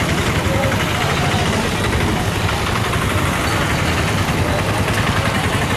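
A steady low rumble of a vehicle engine idling, with the voices of a crowd walking past underneath.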